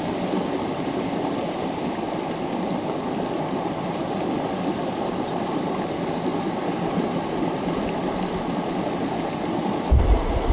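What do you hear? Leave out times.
A stream rushing steadily over a rocky bed.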